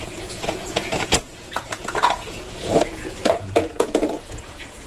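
Handling noise while an office chair is being washed: a few sharp knocks, the first about a second in and three close together in the second half, with short scrubbing or squeaking sounds between them.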